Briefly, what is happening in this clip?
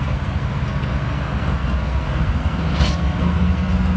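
TasRail TR-class diesel locomotives moving slowly while shunting.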